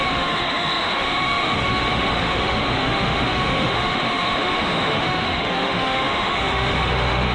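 Blade CX2 coaxial electric RC helicopter in flight, heard from a camera mounted on it: a loud, steady whine of its motors and rotors, the pitch wavering slightly with the throttle.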